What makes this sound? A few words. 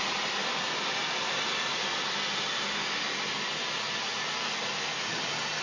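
assembly line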